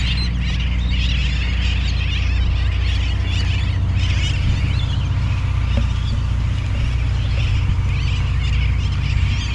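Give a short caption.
Many seabirds calling at once, a dense, continuous chattering of overlapping cries, over a steady low rumble.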